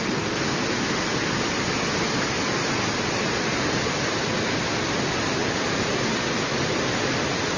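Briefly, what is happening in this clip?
Mountain stream rushing over boulders in small cascades: a steady, even roar of white water.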